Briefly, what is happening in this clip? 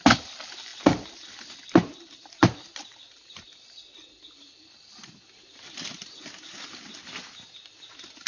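Rustling through leafy undergrowth.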